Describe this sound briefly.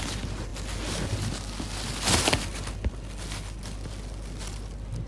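A thin clear plastic bag crinkling and rustling in short, irregular bursts as a cat noses and pushes its head around inside it.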